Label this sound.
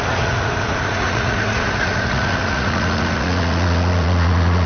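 outboard motor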